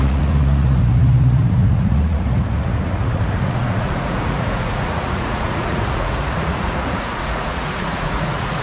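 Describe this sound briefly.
Loud, steady rushing of water: the sea on a rocky shore and a stream cascading down a stone channel.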